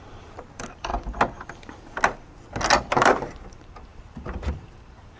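A hinged tongue-and-groove pine door on a home-built wooden smoker being unlatched and swung open, with a series of short latch clicks and wooden knocks. The loudest pair comes about two and a half seconds in.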